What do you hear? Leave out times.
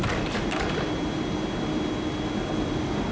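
Train door-closing warning.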